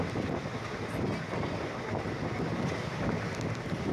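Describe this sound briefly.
Express train running at speed, heard from an open coach doorway: wind rushing over the microphone over the steady rumble of the coach's wheels on the rails.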